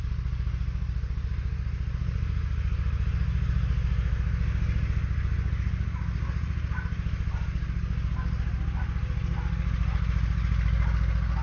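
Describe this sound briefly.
Steady low rumble of wind buffeting a small action camera's microphone outdoors.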